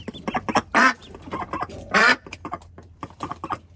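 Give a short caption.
Welsh Harlequin ducklings peeping softly and dabbling in shallow water, with small splashes.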